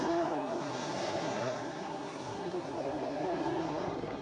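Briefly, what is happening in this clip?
Model MiG-21's small turbine jet engine running as the plane taxis.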